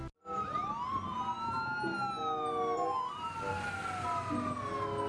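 Fire engine sirens wailing, several overlapping tones rising and falling slowly in pitch, starting after a sudden break half a second in.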